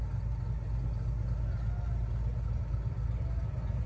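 Steady low mechanical rumble, like an engine or motor running at an even idle.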